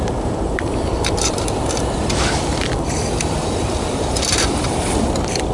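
Small clicks and rustles of hands handling a winter fishing rod and its line at an ice hole, over a steady low rumble. One sharp click about half a second in.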